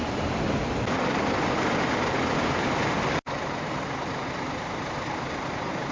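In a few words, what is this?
road traffic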